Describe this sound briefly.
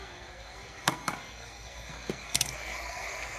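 Handling noise from professional camcorder gear: a few sharp clicks and knocks over a steady hiss.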